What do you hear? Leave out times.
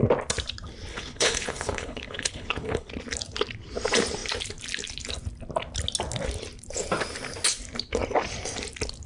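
Close-miked mukbang eating: a person chewing, biting and smacking through fried chicken and spaghetti with wet mouth sounds, as a dense, irregular run of short clicks, squelches and crunches.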